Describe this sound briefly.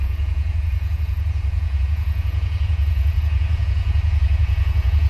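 Taiwan Railway diesel-electric locomotive R136 approaching, its engine a low, rapidly pulsing rumble that grows steadily louder.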